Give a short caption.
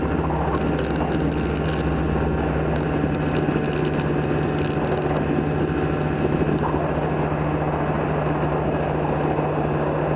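The small pusher propeller and motor of a flex-wing hang-glider trike run steadily at climb power through the takeoff roll and climb-out, with air rushing past.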